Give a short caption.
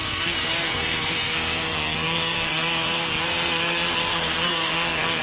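1952 Cox Space Bug .049 two-stroke glow engine running on a test stand with a 6-3 propeller, a steady high buzz at around 13,000 RPM. It is run rich, four-stroking, so the note wavers slightly.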